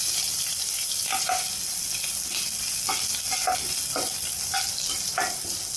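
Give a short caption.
Garlic, ginger and green chillies frying in ghee, a steady sizzle that slowly fades, while a metal spatula stirs them and clicks and scrapes against the non-stick pan many times.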